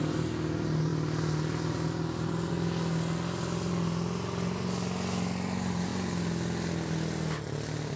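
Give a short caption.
Diesel engine of a Scania 142 bonneted pulling truck running flat out under heavy load as it drags a weight sled, a loud, steady low drone.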